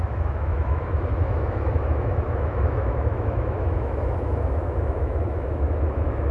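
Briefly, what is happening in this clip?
Jet engine noise of a Ryanair Boeing 737 touching down and rolling out.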